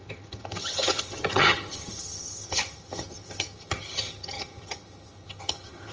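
Paper stickers handled and pressed down onto a spiral planner page: soft paper rustling and small taps, with one sharp click a little under one and a half seconds in.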